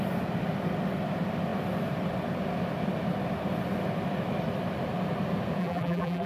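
Steady whir of a Multipro VRD MMA 400 A-MZ inverter welder's cooling fan, the machine switched on and idling with no arc struck.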